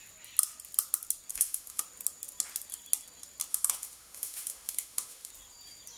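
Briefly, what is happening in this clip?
Scattered light clicks and taps of metal kitchenware while pudding batter is poured from a bowl through a small wire-mesh sieve into an aluminium pudding mould.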